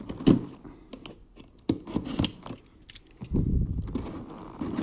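Cardboard box being opened by hand with a utility knife: scattered taps and knocks on the cardboard, a sharp knock about half a second in, and a longer scraping rustle a little past halfway as the packing tape is cut.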